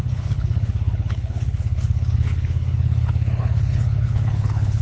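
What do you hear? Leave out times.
An engine running steadily, a low hum with a fast even pulse, with a few faint clicks over it.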